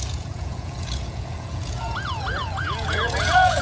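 Low, steady rumble of vehicle engines. About halfway in, a siren starts yelping: a fast rise and fall in pitch, repeated several times a second.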